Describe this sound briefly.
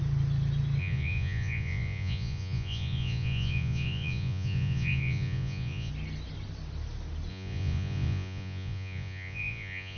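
Songbirds chirping throughout.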